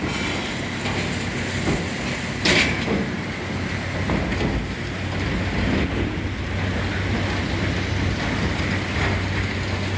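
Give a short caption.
A mobile crane and its hydraulic system running steadily with a low hum while powering a rotary brush machine for cleaning gondola wagons. A few sharp metal clanks sound over it.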